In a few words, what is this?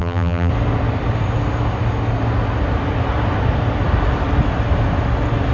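engine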